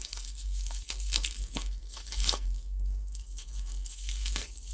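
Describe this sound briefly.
Packing tape being cut and torn off bubble wrap, with irregular rips and crinkling of the plastic over a steady low hum. The tape is wound between every layer of the bubble wrap.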